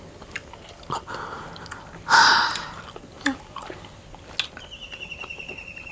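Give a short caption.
Close-up mouth sounds of honeycomb and mango popping boba being chewed: wet clicks and small pops.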